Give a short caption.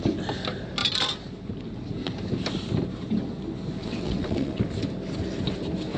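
Handling noises from a mulloway being moved and laid on a fibreglass boat deck: scattered knocks, clinks and scrapes.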